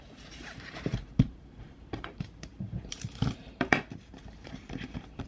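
Scattered clicks, taps and rustles of a 3D pen and paper being handled on a craft table, with a short crinkling rustle about three seconds in.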